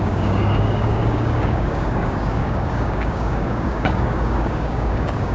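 Steady low rumble of distant city traffic, with a few light footsteps on a wooden boardwalk about a second apart near the end.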